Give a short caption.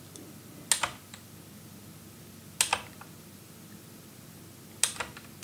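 Computer keyboard typing.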